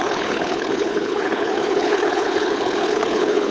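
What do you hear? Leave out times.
Class 37 diesel locomotive, with its English Electric V12 engine, hauling loaded tank wagons past. The sound grows louder as it approaches, the engine's pitch falls away as it recedes, and the wagons rumble and clatter over the junction.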